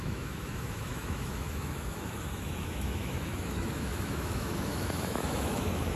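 Steady low rumble of street traffic: an articulated city bus and cars approaching along the avenue.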